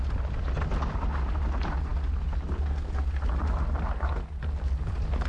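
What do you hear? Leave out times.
Mountain bike ridden fast downhill on a trail, with its tyres running over the ground and the bike rattling in many small knocks. Wind buffets the microphone in a steady low rumble throughout.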